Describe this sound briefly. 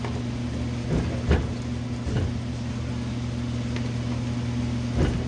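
A few sharp metal clicks and knocks from a socket wrench working on a differential's 14 mm ring-gear bolts.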